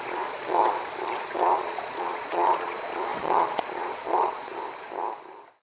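Gladiator tree frog (Boana boans) calling: a series of short notes about once a second over a steady high-pitched drone, fading out near the end.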